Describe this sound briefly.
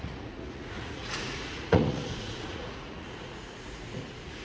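Indoor ice hockey rink during play.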